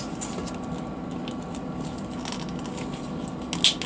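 Plastic action figure being handled: quiet rubbing and small clicks of fingers on the plastic body, then a couple of sharper plastic clicks near the end as the torso is pulled apart at the waist joint.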